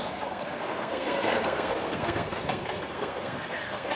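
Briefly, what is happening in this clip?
Freight train wagons rolling past close by: a continuous rumble and clatter of steel wheels on the rails that swells and dips as the cars go by. Thin high wheel squeals come and go over it.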